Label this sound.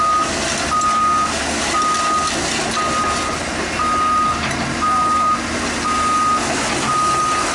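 travel alarm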